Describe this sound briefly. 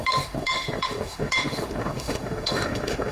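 A bundle of wooden stirring sticks knocking and scraping against an aluminum saucepan as it is emptied into a pot of thick cornmeal batter.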